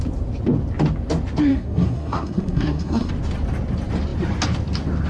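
Steady low hum of an airliner cabin, with scattered light clicks and knocks throughout, the loudest about half a second in.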